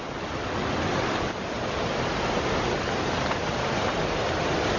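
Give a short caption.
Water from a pump-fed constructed waterfall, about 8 feet tall and running at roughly 120,000 gallons per hour, pouring over stacked stone into a pool in a steady rush.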